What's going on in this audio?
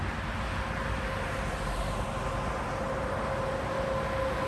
Sound effects > Vehicles
Sun Dec 21 2025 (9)
road, highway